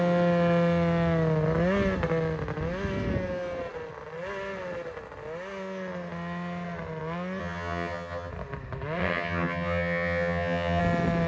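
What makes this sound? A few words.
snowmobile engine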